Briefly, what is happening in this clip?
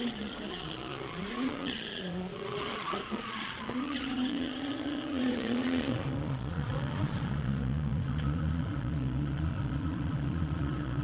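Turbocharged OM606 diesel straight-six of a Mercedes W124 drift car, revving up and down repeatedly through drifts, with the tyres skidding and squealing.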